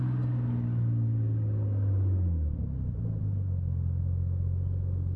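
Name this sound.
car engine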